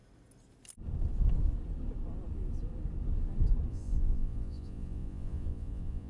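About a second in, a sudden cut from a quiet room to outdoors, where wind buffets the microphone in a loud, uneven low rumble.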